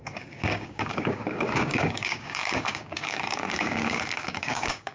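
Stiff clear plastic blister packaging crackling and snapping as a toy figure is pried out of it, in a fast, irregular run of sharp crackles and clicks.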